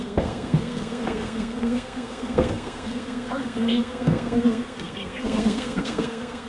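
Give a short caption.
A swarm of honey bees buzzing in a steady, pitched hum, the bees stirred up as they are brushed off a fence into a box, with occasional light knocks.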